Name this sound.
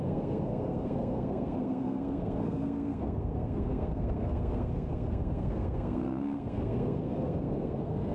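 motorcycle engine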